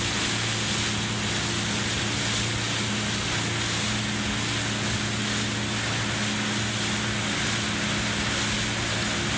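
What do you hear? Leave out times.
Motorboat engine running steadily at speed over a constant rush of water.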